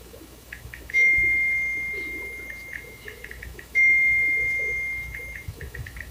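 iPhone keyboard clicks ticking faintly as a text message is typed, with a single high tone that rings out and fades over a second or two, sounding twice, about a second in and again about three and a half seconds in, as each message is sent.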